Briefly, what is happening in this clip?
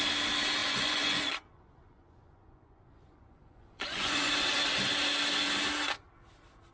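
Cordless drill boring screw holes through a plywood drawer front: two steady runs.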